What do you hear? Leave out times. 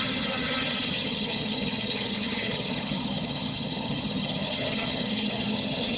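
Two Saito FG-19R3 three-cylinder petrol radial engines on a large model B-25 running at low throttle while it taxis. The pitch rises and falls slightly.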